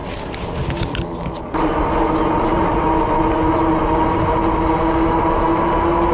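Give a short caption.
Fat-tire e-bike riding at speed on pavement.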